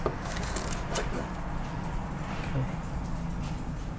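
Kitchen knife working an iguana carcass on a wooden cutting board: a few faint knocks and scrapes over a steady low hum.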